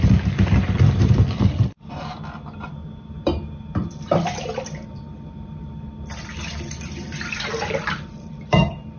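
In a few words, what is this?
pouring water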